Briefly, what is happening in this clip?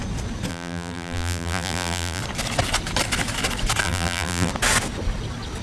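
Hands fitting an acrylic house-number plate onto its wall standoff bolts.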